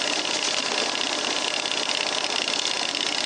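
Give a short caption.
A 16 horsepower Briggs & Stratton industrial V-twin petrol engine, the prime mover of a ride-on scale EMD F7 locomotive, running steadily while the train is under way.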